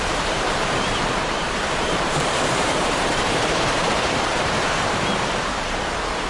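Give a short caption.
Small waves washing onto a sandy beach.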